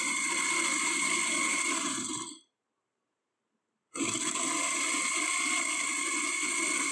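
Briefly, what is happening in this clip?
Countertop electric blender motor running steadily, with a high whine over a whirring churn, as it blends an egg-and-oil mayonnaise mixture to an emulsion.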